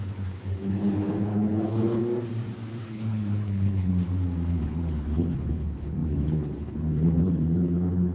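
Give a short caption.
Suzuki Swift GTi MK1 rally car's 1.3-litre twin-cam four-cylinder engine revving hard under acceleration, its pitch climbing and dropping again and again as it shifts and lifts between corners.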